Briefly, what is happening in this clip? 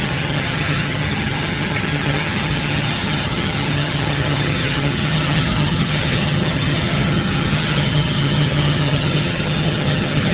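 Steady low rumble and hiss of a Boeing 787-8 Dreamliner's passenger cabin.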